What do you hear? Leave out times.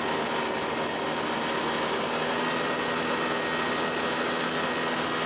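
Johnson 60 hp two-stroke outboard running under load.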